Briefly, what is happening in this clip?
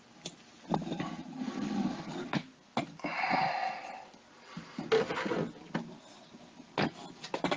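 Camera handling noise: scattered clicks and knocks.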